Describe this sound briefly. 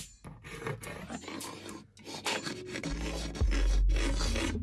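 Paint marker nib scratching and rubbing across a wooden surface as a tag is written: many short scratchy strokes with brief pauses between them.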